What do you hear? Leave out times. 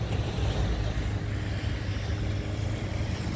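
Steady low outdoor rumble: wind buffeting the microphone over road traffic and the freight train rolling away into the distance.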